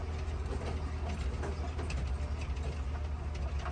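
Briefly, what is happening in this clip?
JCB 3DX backhoe loader's diesel engine running steadily under way, heard from inside the cab: a strong deep drone with a higher whine that rises and falls a little.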